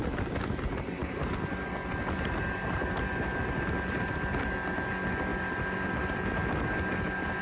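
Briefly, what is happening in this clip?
Mercury 115 outboard running at speed and pushing an aluminium bass boat, with wind buffeting and rushing water throughout.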